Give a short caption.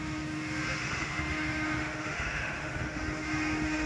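Diesel locomotives of a loaded coal train heard at a distance, with a steady drone and low rumble.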